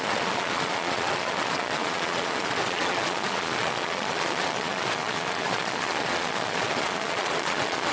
成功里, Puli Township, Nantou County - Brook
Brook, In the river, stream
Zoom H2n MS+XY
19 April 2016, 15:03